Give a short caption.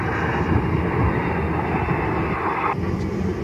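Fokker 100 jet airliner's engines on landing, a steady rushing noise mixed with wind on the microphone.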